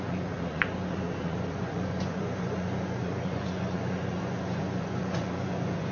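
Pool balls clacking on a pool table: one short click about half a second in, then two sharp clacks near the end, the first the louder, over a steady low room hum.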